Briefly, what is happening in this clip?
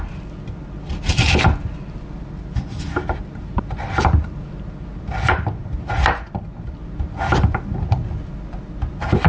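Chef's knife cutting firm raw vegetables (zucchini, Korean radish, potato) on a wooden cutting board: irregular strokes, each a crunch through the vegetable ending in a knock on the board. Light taps and one sharp knock first.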